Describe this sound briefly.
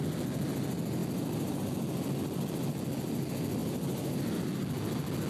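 Steady drone of a small helicopter's engine and rotor, heard inside the cabin in flight.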